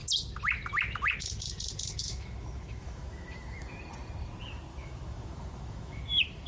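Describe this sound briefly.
A songbird singing: repeated phrases of quick, sharp high chirps, each phrase ending in a fast high trill, coming back several times.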